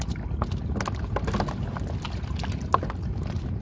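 Hands sloshing and splashing through shallow muddy water while groping for fish, a run of small irregular splashes with one sharper click about three seconds in.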